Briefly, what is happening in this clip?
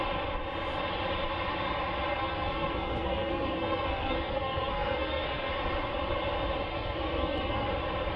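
Boeing 747-8F's four GE GEnx turbofans running steadily, a dense whine of many fixed tones over a low rumble.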